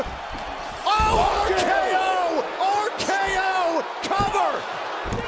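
Professional wrestling broadcast audio: raised voices with several sharp thuds of impacts on the ring mat.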